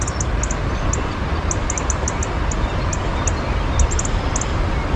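Stream water running steadily over a shallow riffle, with a low rumble underneath. Short high-pitched chirps repeat irregularly, several a second, above the water.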